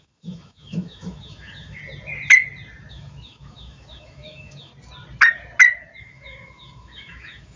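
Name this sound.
bulbul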